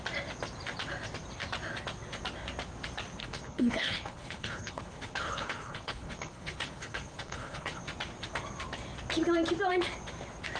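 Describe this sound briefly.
Quick, even footfalls of sneakers landing on an exercise mat over concrete during fast jogging in place with heels kicked up to the butt, broken by a few short voiced sounds.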